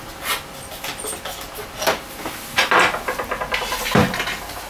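Hands handling a plastic Yongnuo YN160 LED video light and its accessories on a tabletop: scattered clicks and knocks, a small cluster about two and a half seconds in and the loudest knock about three and a half seconds in.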